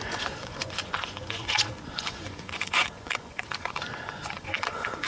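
Scattered light clicks, taps and crackles of plastic conduit and loose wiring being handled. One sharper click comes about one and a half seconds in, and a few more close together near the end.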